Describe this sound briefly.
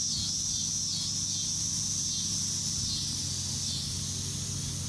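Insects calling outdoors.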